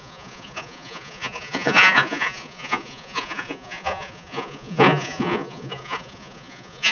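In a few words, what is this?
firewood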